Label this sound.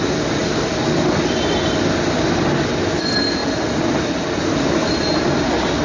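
band saw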